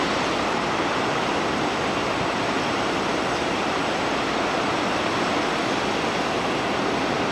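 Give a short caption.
Steady rush of a waterfall pouring down onto a bed of rocks.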